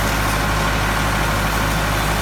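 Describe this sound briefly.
High-pressure water-washing pump running steadily while its jet sprays onto substation insulators, a constant low engine-like drone under an even hiss.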